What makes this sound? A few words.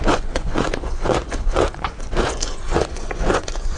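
ice chewing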